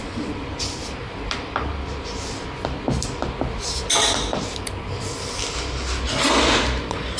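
Gloved fingers pressing the membrane keys of a Siemens SIMATIC C7 operator panel: a scattered series of small clicks and taps, with a louder, longer scuff of handling about six seconds in.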